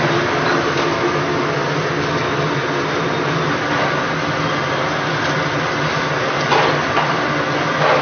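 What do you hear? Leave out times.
Steady hum of kitchen machinery with several steady tones.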